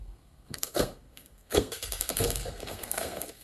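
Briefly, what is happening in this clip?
Hands squishing, kneading and stretching glossy slime studded with foam beads, giving sticky, wet crackles, pops and tearing sounds at an irregular pace.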